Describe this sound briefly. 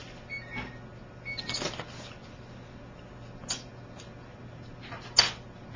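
A steady low hum with a few scattered sharp clicks and knocks, about five in all.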